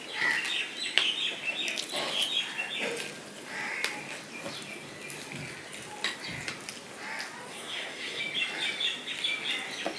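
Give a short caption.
Close-up chewing and lip-smacking of a person eating fried hilsa fish and rice by hand.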